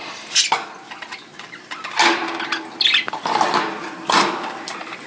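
Budgerigars chirping in short, scratchy calls, about six of them scattered through the few seconds, with a couple of sharp clicks under a second in.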